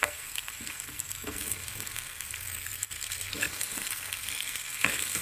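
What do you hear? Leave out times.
Maggi noodles and chopped vegetables sizzling in a hot pan while a spatula stirs through them, with scattered clicks and scrapes of the spatula against the pan over a steady hiss.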